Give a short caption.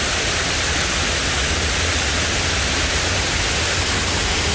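Artificial rock waterfall.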